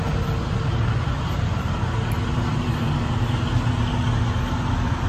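A vehicle's engine running steadily: a low, even rumble with a faint steady hum above it.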